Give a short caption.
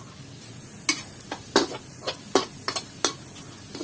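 Chopped garlic sizzling gently in a little oil in an aluminium wok, fried slowly until fragrant, with irregular sharp clicks and scrapes as a metal spatula stirs it against the pan.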